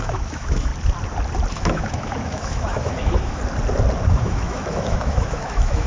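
Wind rumbling on the microphone over the swish and splash of paddles stroking through the water from a moving marathon racing canoe.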